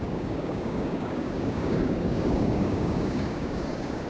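Surf washing around the feet in foamy white water, swelling a little about halfway through, with wind buffeting the microphone.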